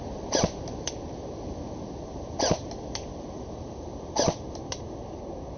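G&G GR25 airsoft electric rifle (AEG) firing three single shots about two seconds apart. Each shot is a brief whir of the gearbox cycling that ends in a sharp crack. A fainter sharp tick follows each one about half a second later.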